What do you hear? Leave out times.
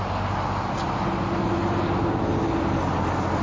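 Small twin-engine aircraft at takeoff power on its takeoff roll and lift-off, heard from a distance as a steady engine noise with a low hum.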